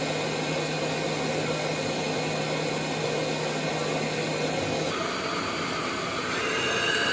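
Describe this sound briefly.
Steady whirring noise of a running fan or similar small motor.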